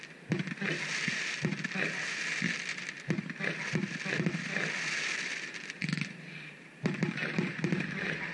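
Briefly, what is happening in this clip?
Aerial fireworks display: shells bursting one after another with many sharp bangs over a steady crackling hiss of spark-trailing stars.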